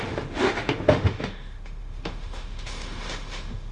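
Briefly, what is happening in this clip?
Irregular knocks and clatters.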